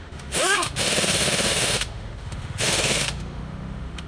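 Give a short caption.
Pneumatic impact wrench driving the wheel bolts of a Mercedes-Benz W124, running in bursts.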